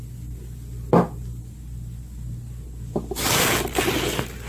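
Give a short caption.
Handling noise as the recording phone is moved.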